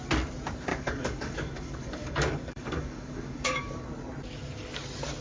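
Kitchen work clatter: irregular knocks and clinks of metal utensils and trays, with a longer scrape a little under two and a half seconds in and a clink that rings briefly about three and a half seconds in, over a steady hum.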